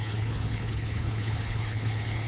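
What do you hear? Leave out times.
Agcostar 8360 tractor's Cummins 855 diesel engine running steadily under load while pulling a vertical-till tool, a constant low drone.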